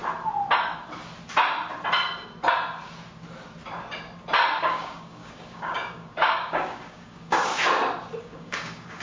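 Short, forceful breaths and grunts, about one a second, from a man swinging a 100-pound plate-loaded T-bar handle, each breath timed to the hip drive of a swing.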